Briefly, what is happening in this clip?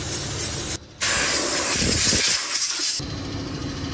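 Aerosol brake cleaner spraying onto a VW Beetle's brake master cylinder and brake lines.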